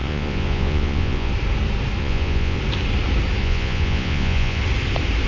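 Steady cockpit noise of a Boeing 777 taxiing: a low rumble under an even rushing hiss.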